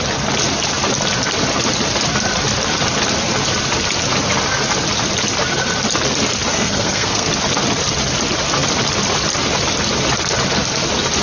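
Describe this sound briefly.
Light rain falling on pine trees and the needle-covered forest floor: a steady hiss of many small drop ticks.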